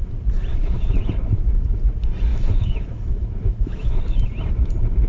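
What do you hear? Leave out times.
Wind buffeting the microphone as the handle of a spinning reel is cranked to wind in line.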